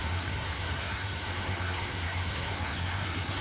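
1981 GMC pickup's engine idling steadily, a low even hum. It is being run so the fluid level of the newly installed TH350 automatic transmission can be checked on the dipstick.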